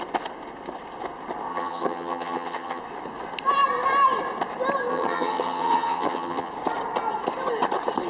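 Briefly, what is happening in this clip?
Children's voices calling and shouting during a game of football, with a few sharp knocks of the ball being kicked.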